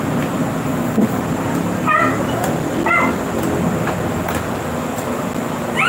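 A cat meowing three short times, the last call rising in pitch. A sharp tap about a second in and a faint click later.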